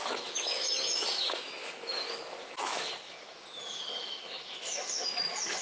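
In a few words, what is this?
birds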